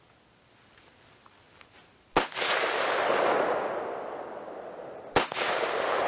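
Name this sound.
rifle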